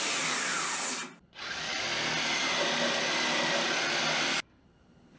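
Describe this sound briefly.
Handheld electric power tool cutting along a wooden spar blank.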